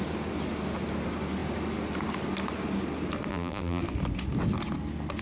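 Outdoor park ambience: a steady low hum of distant traffic, with scattered sharp clicks and taps starting about one and a half seconds in.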